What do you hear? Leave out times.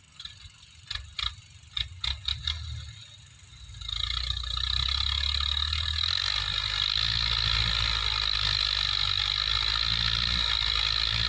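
A few sharp clicks over near quiet.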